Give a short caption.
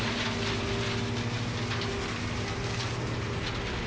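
John Deere 7700 Turbo combine running while harvesting corn: a steady turbo diesel engine hum over a constant rushing noise.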